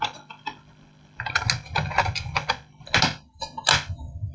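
Keys of an Asus X543N laptop keyboard clicking as they are pressed: a few scattered clicks, then quicker runs of key presses from about one and a half seconds in, with two louder clacks in the second half.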